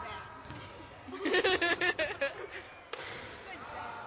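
A girl's epic burp, with bursts of laughter about one and a half seconds in.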